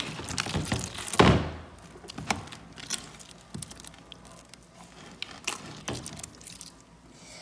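Hands kneading and squishing a large batch of sticky glue-and-borax slime in a plastic tub: soft, irregular wet clicks and squelches, with a louder squelch about one and a half seconds in.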